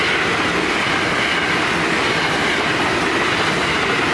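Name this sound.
train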